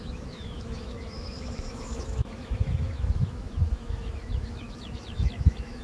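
Mud dauber wasp buzzing steadily, with rapid high chirping in the background through the middle and a few low thumps, the loudest near the end.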